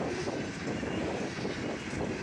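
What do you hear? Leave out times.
Covered hopper cars of a BNSF grain train rolling past: a steady loud rumble, with the clickety-clack of steel wheels over the rail joints and crossing.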